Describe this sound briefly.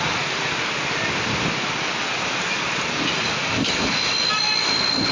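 Floodwater pouring through the open gates of a river barrage.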